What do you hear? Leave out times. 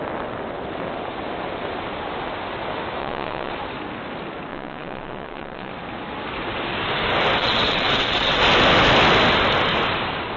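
Wind rushing over the microphone of a small camera riding on a Parkzone Radian electric glider, gliding with its motor off and its folding propeller folded back, so there is no motor sound.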